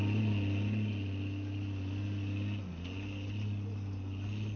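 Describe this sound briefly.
Pickup truck engines, a first-generation Toyota Tacoma's among them, labouring up a sandy off-road climb in low gear, the revs rising and falling with the throttle.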